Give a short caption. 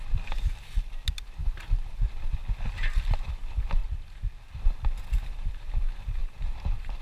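Mountain bike clattering down a rough dirt and root singletrack: a steady stream of low thuds from the tyres and suspension hitting bumps, with sharp clicks and rattles from the bike, picked up by a rider-mounted action camera.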